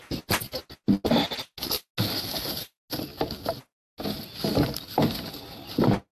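Footsteps crunching through dry leaves and sticks on the forest floor, a quick run of crackles and snaps. The audio drops out completely a few times, the longest for about a second near the end.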